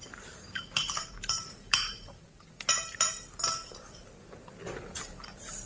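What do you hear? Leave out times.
Close-up eating by hand.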